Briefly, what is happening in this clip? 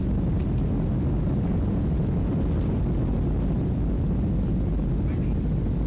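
Loud, steady cabin rumble of an airliner rolling along the runway after touchdown.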